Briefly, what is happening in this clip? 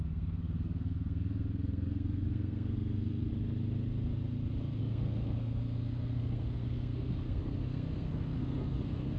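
Honda CBR500 motorcycle's parallel-twin engine running under way, its note climbing in pitch a few times as the bike picks up speed through the gears, with wind rushing over the microphone.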